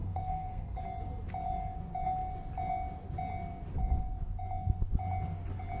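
Railway level-crossing bell ringing, one pitched ding repeating evenly about one and a half times a second, the warning that a train is approaching. A low rumble runs under it, with a few low thumps about four to five seconds in.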